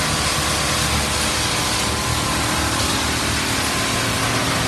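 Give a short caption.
Industrial quilting machines running steadily on a factory floor: a continuous low mechanical hum with several steady tones under an even machine noise.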